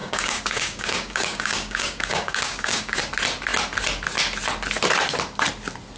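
A tarot deck being shuffled in the hands: a quick run of crisp card-on-card flicks and slaps, heaviest around four and a half seconds in, stopping about five and a half seconds in.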